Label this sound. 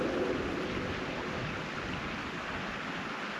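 river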